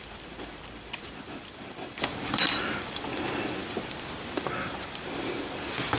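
Hands handling a diecast Hot Wheels car's metal chassis and its wheels: faint rubbing and small ticks, with one sharp click about two and a half seconds in and a couple more clicks near the end.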